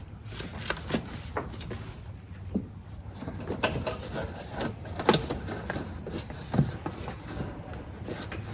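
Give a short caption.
Old foam engine sound-insulation pad being peeled and torn off its sticky adhesive by gloved hands: quiet, irregular crackles, rustles and small scrapes, over a faint steady low hum.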